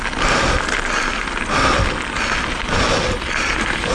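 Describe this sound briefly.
Mountain bike rattling and clunking over a rough dirt trail, with irregular thumps as the wheels hit bumps.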